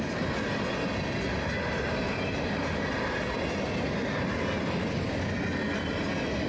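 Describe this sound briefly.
Freight train of covered hopper cars rolling steadily past at a grade crossing, its wheels clattering over the rails in a continuous loud rumble.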